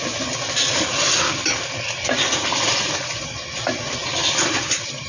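Wooden spoon stirring cauliflower and green peas in a clay handi, with a few light knocks of the spoon against the pot over a faint sizzle of the frying.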